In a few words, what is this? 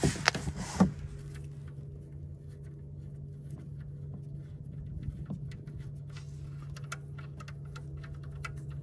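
hand tool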